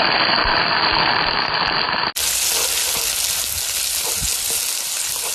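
Sliced onions and green chillies sizzling as they go into hot oil in a kadai. About two seconds in, the sound cuts abruptly to a second, slightly quieter stretch of steady frying.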